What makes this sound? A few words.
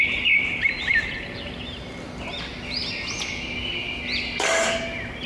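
bird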